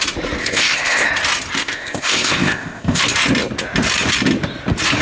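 Metal springs of a backyard trampoline creaking and jingling as someone bounces on it, about once a second.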